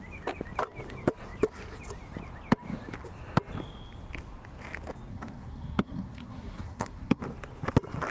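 Basketball bouncing on an asphalt court as a player dribbles: single sharp bounces at uneven spacing, about nine in all.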